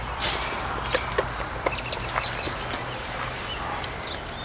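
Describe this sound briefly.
Yellow Labrador nosing through a blackberry bramble: rustling of leaves and stems with scattered sharp clicks.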